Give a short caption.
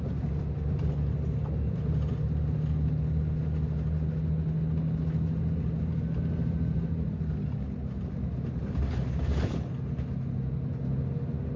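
Scania DC13 inline-six diesel of a Scania K440 IB coach running under way, heard from inside the cabin as a steady, loud rumble.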